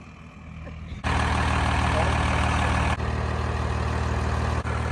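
Straight-piped 12-valve Cummins inline-six diesel in a school bus idling steadily. It is fainter for the first second, then jumps abruptly much louder and stays level, with a couple of brief dropouts.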